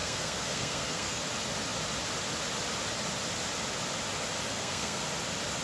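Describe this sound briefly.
Dam spillway water rushing over rock ledges in a steady whitewater rush.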